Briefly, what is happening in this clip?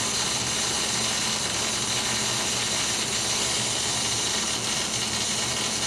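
A steady crackling hiss with a faint low hum under it, unchanging throughout.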